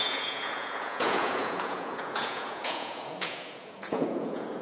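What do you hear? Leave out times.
Table tennis rally: the celluloid ball clicking sharply off the paddles and the table.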